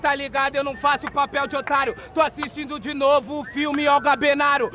Av. Paulista, São Paulo - MCs Battle in Sao Paulo (Batalha Racional)
Batalha Racional on Avenida Paulista each Friday.
Recorded on 16th of March 2018.
With: Camoes, Koka, 247, Bone, Igao, Coiote, Skol, Neguinao, Kevao, Segunda Vida, Viñao Boladao, Luizinho, Danone, Fume...
Recorded by a MS Setup Schoeps CCM41+CCM8 on a cinela suspension/windscreen.
Recorder Sound Devices 633
São Paulo - SP, Brazil, 16 March